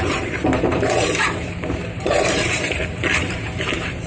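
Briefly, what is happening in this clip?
A spoon scraping and knocking against a metal pot in irregular strokes as rice flour is stirred into a thick sugar syrup.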